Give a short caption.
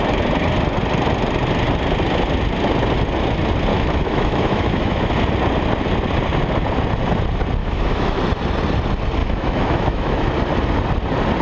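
Go-kart at speed heard from its onboard camera: the engine running under heavy wind rush on the microphone.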